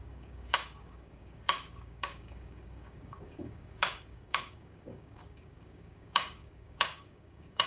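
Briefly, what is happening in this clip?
Kitchen knife chopping mushrooms on a plastic cutting board: about eight sharp knocks of the blade on the board at irregular intervals.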